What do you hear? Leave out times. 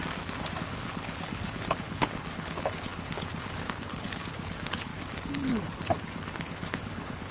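Beef frying in butter and fat in a large wok: a steady sizzle with scattered crackling pops.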